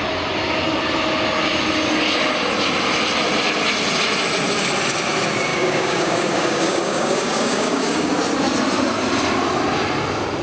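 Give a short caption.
Twin-engine jet airliner on final approach flying low overhead.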